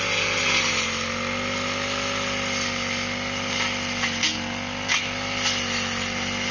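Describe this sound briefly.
Four-stroke backpack brush cutter running at high speed, its engine note sagging briefly a few times as it cuts through grass.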